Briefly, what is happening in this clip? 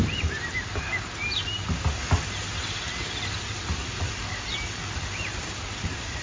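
Sliced onions and tomatoes sizzling in a frying pan while a wooden spatula stirs them, with a few scrapes and knocks against the pan.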